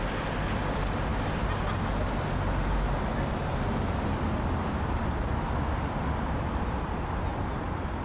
As droplets of rain began falling from the sky, I was across the street watching as people (tourists or locals) were enjoying a cold beverage outdoors at a local pub. This time was different, the servers were extra careful nearing customers, the distance between people seemed irregular, and there were moments of nervousness when people stepped too close to one another. Yet, in spirit, it seemed like everyone was trying to return to a normal routine. It was also my first time hearing the Albert Memorial Clock bells ring, right at the moment when the rain intensified.
County Antrim, Northern Ireland, United Kingdom, 4 July 2020